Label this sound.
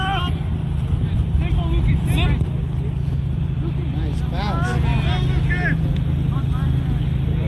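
soccer ball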